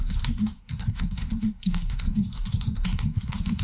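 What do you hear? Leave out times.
Typing on a computer keyboard.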